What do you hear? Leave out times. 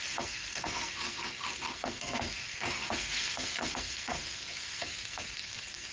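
Metal spatula scraping and tapping against a metal kadai as chopped snake gourd is stirred, over a steady sizzle of the vegetables frying in oil.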